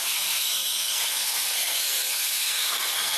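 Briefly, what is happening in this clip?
Belt grinder's abrasive belt grinding the flat of a forged steel blade: a loud, steady rasping hiss.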